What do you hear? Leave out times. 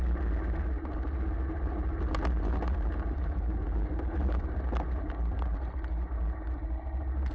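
Vehicle engine running while driving over a rough dirt track, with heavy wind rumble on the microphone.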